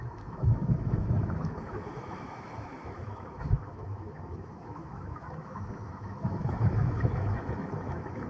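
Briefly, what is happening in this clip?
Scuba diver breathing through a regulator underwater.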